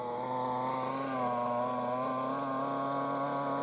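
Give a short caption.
FG Modellsport 1/5-scale two-wheel-drive RC car's two-stroke petrol engine at high revs.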